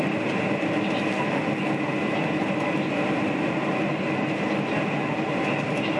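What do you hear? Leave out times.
Steady cabin noise inside a Boeing 747-400 in climb after takeoff: its jet engines at climb power and the rush of air over the fuselage, an even drone with a faint steady high whine.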